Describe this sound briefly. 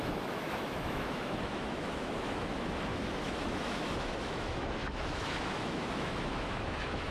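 Steady rush of whitewater around a kayak on a fast river rapid, with wind noise on the microphone.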